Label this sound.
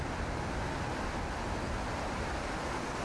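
ocean surf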